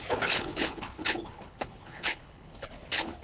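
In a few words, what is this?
trowel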